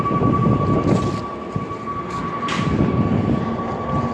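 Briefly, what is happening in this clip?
Rear-loader garbage truck driving away, its engine a low uneven rumble with a steady high-pitched whine.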